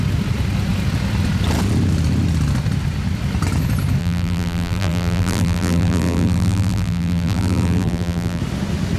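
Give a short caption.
Motorcycle engine running with a low rumble.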